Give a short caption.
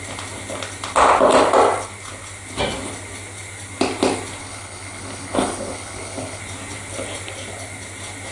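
Small clicks and light knocks of hand work on a model railway, as an overhead-line mast is fitted into the layout.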